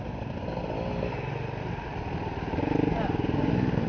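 Several dirt bike engines idling together in a steady, even run, with voices faintly in the background.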